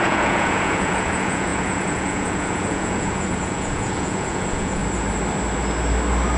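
Steady rushing background noise like street traffic, with a run of faint high chirps in the middle and a low rumble near the end.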